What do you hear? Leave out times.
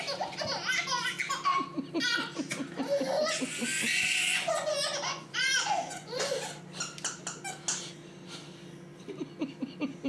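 A baby laughing in repeated high-pitched bursts.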